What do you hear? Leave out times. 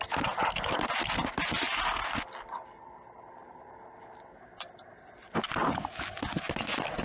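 A Dalmatian's mouth and fur right against a camera's microphone: dense, irregular scraping, crackling and clicking as she chews at the camera.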